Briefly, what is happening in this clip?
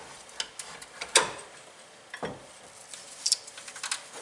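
Metal tools and bracket parts clinking, knocking and scraping in a car's engine bay as a supercharger mounting plate is worked into place and bolted up, in irregular bursts.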